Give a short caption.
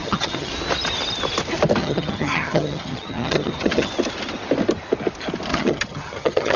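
A wounded river otter squealing and chirping.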